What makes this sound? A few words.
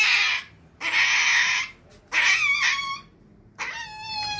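puppy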